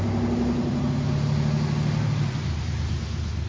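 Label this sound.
siren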